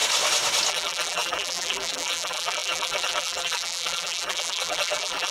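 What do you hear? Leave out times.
Raw potato grated by hand on the coarse side of a metal box grater: a steady run of quick rasping strokes.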